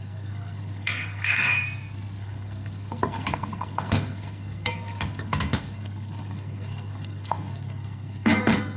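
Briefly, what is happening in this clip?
A spoon stirring a thick stew of chicken, potatoes and vegetables in a pot, with scattered clinks and scrapes of the utensil against the pot.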